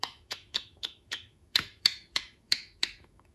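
Budgerigar making a run of about ten sharp clicks, roughly three a second, each dropping quickly in pitch, followed by a brief hiss near the end.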